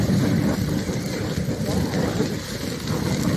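Large fire burning fiercely through a tractor: a steady, dense crackling rumble of flames.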